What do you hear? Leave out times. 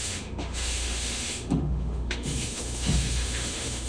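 Puppies scuffling on fabric bedding in a crate, making patches of soft rustling with a few faint clicks.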